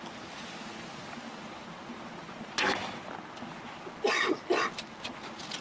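A bow shot once about three seconds in: a single sharp snap of the released string. About a second and a half later come two short coughs, then a few faint clicks.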